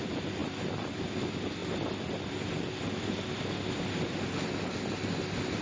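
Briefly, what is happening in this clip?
A boat's engine running steadily, with water rushing and splashing along the hull and wind buffeting the microphone.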